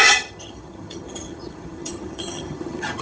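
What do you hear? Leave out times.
Metal parts or tools clattering as they are handled and set down.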